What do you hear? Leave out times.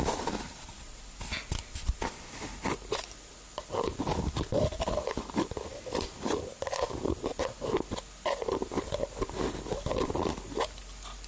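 Close-miked handling sounds: a scatter of small taps and clicks.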